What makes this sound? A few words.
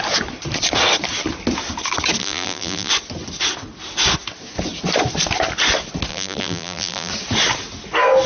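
dog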